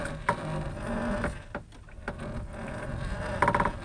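Fishing longline being hauled in by hand over the wooden gunwale of a small boat: scattered knocks of line and gear against the hull, and a short rattling creak near the end, over a steady faint buzzing hum.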